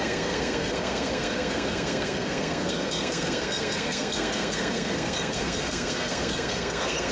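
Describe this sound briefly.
Freight train rolling steadily past a grade crossing: a loud, continuous rumble of wheels on rail with the clickety-clack of wheels over the rail joints.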